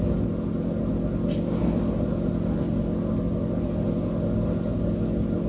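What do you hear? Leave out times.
A steady low hum of several fixed tones.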